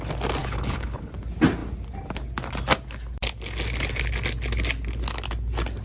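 Plastic packaging crinkling and rustling as a gift bag and a bag of gummy candy are handled over a wire shopping cart. Scattered clicks and knocks sound over a steady low hum.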